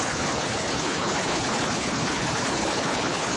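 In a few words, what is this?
weir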